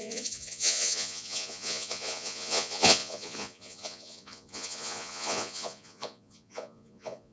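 Clear plastic packaging crinkling and tearing as a small fidget ball is unwrapped, dense crackling with a few sharp loud crackles in the first half, thinning to scattered rustles near the end.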